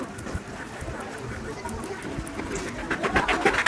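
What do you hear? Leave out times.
An Allen key working the clutch spring bolts on a Yamaha SZ's pressure plate, metal clicking on metal.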